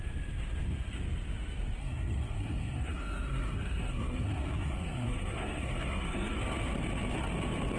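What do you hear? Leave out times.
Diesel locomotive passing close by, its engine running with a high whine that slowly falls in pitch through the pass, over the rumble of wheels on the rails.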